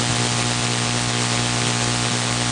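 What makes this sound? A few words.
electrical hum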